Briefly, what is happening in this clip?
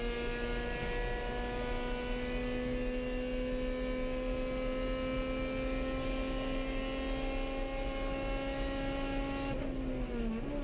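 Honda B18 four-cylinder engine of an EG Civic race car, heard from inside the cockpit.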